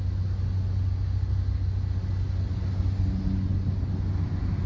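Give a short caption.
Small plane's engine and propeller heard from inside the cabin in flight: a steady, loud low drone that holds the same pitch throughout.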